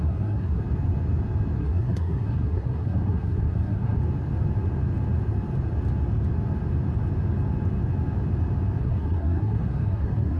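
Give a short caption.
Steady cabin noise of a jet airliner climbing after takeoff: a low, even rumble of the engines and airflow, with a few faint steady whining tones above it.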